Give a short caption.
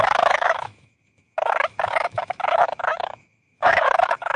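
Frogs calling.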